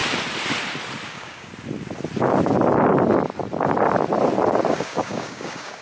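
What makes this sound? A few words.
wind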